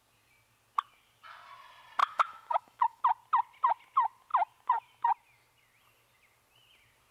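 Turkey yelping: a single note about half a second in, a short rough rattle, then a loud run of about ten yelps, roughly three a second, each dropping in pitch.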